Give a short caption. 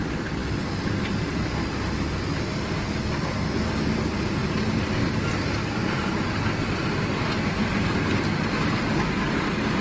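HO scale model goods train running on its track, a steady rolling, rumbling sound of wheels on rails with the hum of the locomotive motors.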